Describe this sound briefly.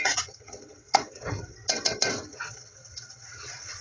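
A spoon stirring thick curry in a metal pot, knocking and clinking against the pot's side a few times.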